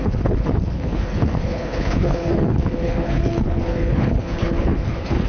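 Wind buffeting the microphone, a steady low rumble, with a few steady tones held for about two seconds partway through.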